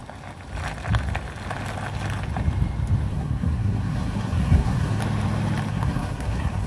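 Jeep Grand Cherokee SUV engine running at low speed as the vehicle creeps forward, a low steady hum that grows louder about half a second in as it comes closer.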